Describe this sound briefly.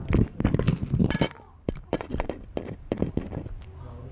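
A cat eating dry kibble from a stainless steel bowl: crunching and sharp clinks of the collar camera knocking against the metal bowl.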